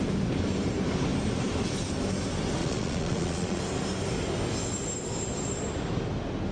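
Freight train of autorack cars rolling past at close range: a steady rumble of wheels on rail with thin, high-pitched wheel squeal coming and going. The last car goes by near the end and the sound begins to ease off.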